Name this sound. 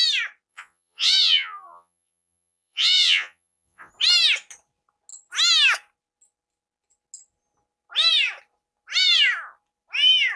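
kitten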